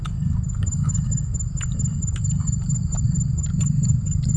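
A steady low rumble with scattered small clicks and eating noises as hands pick food from a bowl and a boy chews. A thin, high, pulsing whine runs underneath.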